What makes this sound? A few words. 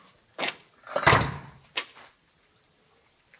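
door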